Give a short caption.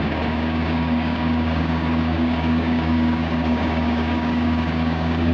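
Formula Renault 2.0 race car's two-litre Renault four-cylinder engine idling as it warms up. Its speed rises and falls in a regular rhythm.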